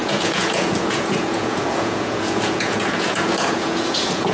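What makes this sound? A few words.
puppy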